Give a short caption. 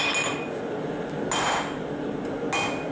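Hand hammer striking red-hot mild steel on an anvil, each blow ringing briefly. The blows are widely spaced.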